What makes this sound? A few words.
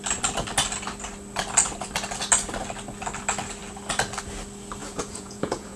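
keyboard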